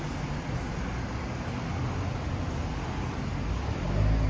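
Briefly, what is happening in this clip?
Steady city road traffic.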